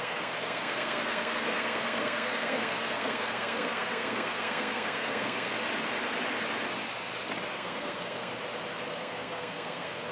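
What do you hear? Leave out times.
K&T milling machine running and milling CPVC plastic.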